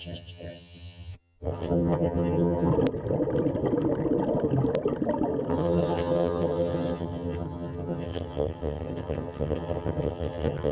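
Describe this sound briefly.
A few quick bird squawks.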